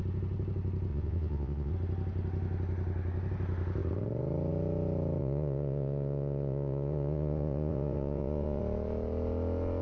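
Yamaha MT-07's parallel-twin engine through an M4 full exhaust, running steadily at low revs at first. About three and a half seconds in it revs up sharply, dips back, then climbs steadily in pitch as the bike accelerates.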